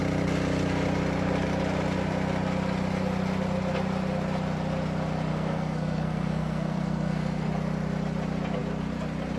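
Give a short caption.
Honda overhead-cam engine on a small homemade road roller pull-started cold without choke, catching almost at once and settling into a steady run.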